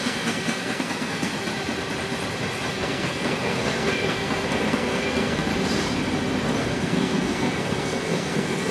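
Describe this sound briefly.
Empty steel coal cars of a freight train rolling past, with a steady rumble and rattle and the clickety-clack of wheels over rail joints.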